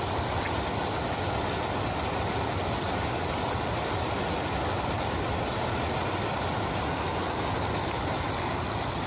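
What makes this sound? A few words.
ambient noise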